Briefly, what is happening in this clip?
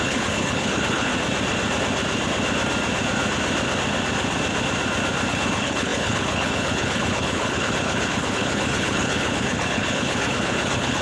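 Mobile rice mill running steadily: its engine and milling machinery going at an even speed, with a steady high whine over the engine rhythm.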